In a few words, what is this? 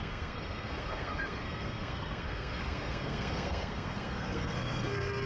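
road traffic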